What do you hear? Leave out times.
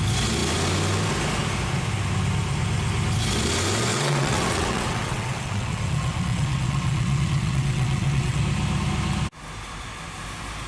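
1960 Ford Sunliner's V8 engine idling steadily.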